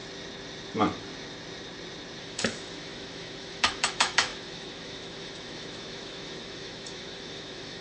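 A three-turn nichrome wire e-primer coated in dried smokeless powder, fed 24 volts, goes off with one brief sharp hiss about two and a half seconds after the power is applied. A small click of the clip touching comes at the start, and four quick sharp clicks follow over a second after the ignition.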